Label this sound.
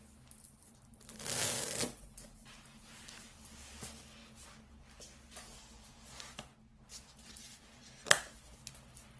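handbag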